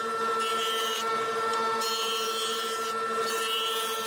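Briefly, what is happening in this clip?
Combination jointer-planer running with a steady whine, its cutterhead planing pallet-wood boards in repeated passes, each pass a burst of cutting noise over the hum.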